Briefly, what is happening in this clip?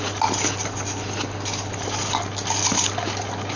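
Staffordshire bull terrier biting and chewing pieces of apple held out by hand: irregular crisp crunches and mouth clicks.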